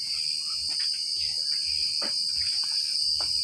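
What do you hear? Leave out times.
Crickets chirping in a steady, high-pitched trill, with a few light clicks and taps as metal engine parts are handled.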